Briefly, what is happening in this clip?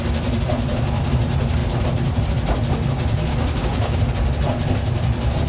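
A steam railway carriage running along the track, heard from inside the coach: a steady, loud rumble of wheels and coach body.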